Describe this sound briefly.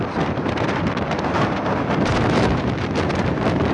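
Steady rush of wind on the microphone from the moving Thal Express passenger train, with the train's running noise underneath.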